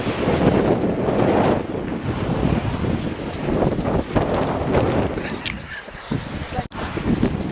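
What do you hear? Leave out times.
Heavy wind noise buffeting a camera microphone carried on a small dog's back, a continuous rumbling rush that swells and dips.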